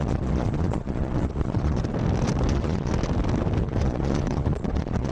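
Wind buffeting the camera's microphone: a loud, steady rush heaviest in the low end, broken by frequent short pops.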